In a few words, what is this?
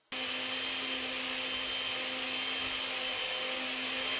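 blender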